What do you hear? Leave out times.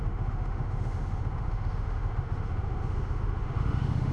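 Indian Pursuit's water-cooled V-twin running under way, a steady low rumble that swells and eases off a few times.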